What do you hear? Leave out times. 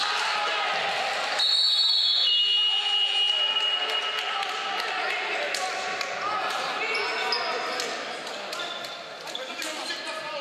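Live basketball game in a large, echoing gym: a ball bouncing on the hardwood, players and coaches shouting, and short high squeaks from sneakers on the court.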